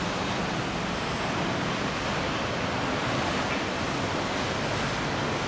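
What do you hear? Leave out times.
Steady rush of heavy city street traffic, with a faint low hum of vehicle engines under it.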